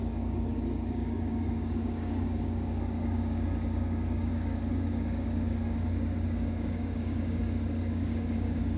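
Steady low mechanical hum with a constant pitch, unchanging throughout.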